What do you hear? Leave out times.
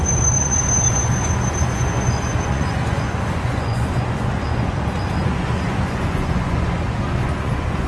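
Diesel freight locomotive's engine running with a steady low rumble.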